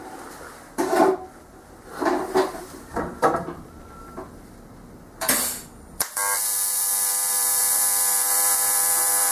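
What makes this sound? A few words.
TIG welder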